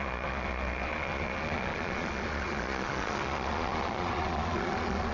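Four turbofan engines of a Boeing E-8C running at taxi power: a steady, loud rush with a thin whine over it. A humming tone grows stronger near the end.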